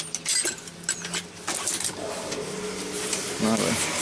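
Hand tools clicking and clinking together as a hand rummages through a packed tool bag, with several sharp clicks in the first half. A low voice comes in near the end.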